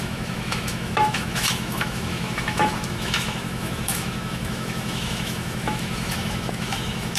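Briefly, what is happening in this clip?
Scattered light clicks and taps as a silicone mold is flexed and handled on a metal baking sheet to pop out set gelatin pieces, over a steady low hum.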